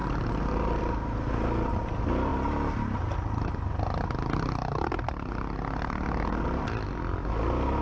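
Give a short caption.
On-board sound of a dirt bike being ridden along a rough, rutted forest trail: its engine running continuously as the throttle varies, with the bike clattering and knocking over ruts and stones.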